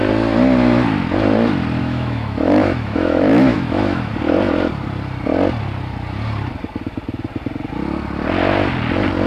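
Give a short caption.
Dirt bike engine revving up and easing off over and over as the bike is ridden along a twisting trail. Between the repeated sharp throttle surges it runs at a steady drone.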